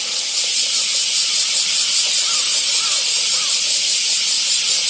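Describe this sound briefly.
Robot vacuum cleaner running.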